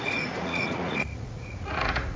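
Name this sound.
cricket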